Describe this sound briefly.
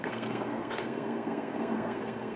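Metal spoon digging and scraping through soft chocolate in a plastic tray: faint soft scrapes and a few light clicks.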